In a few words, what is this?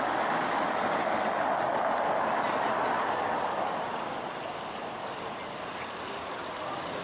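traffic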